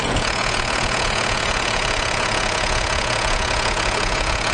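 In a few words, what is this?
diesel engine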